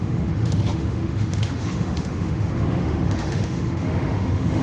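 Water splashing and sloshing as a hooked pacu thrashes at and just above the pond surface while it is drawn in on the line, with scattered short splashes over a steady low rumble.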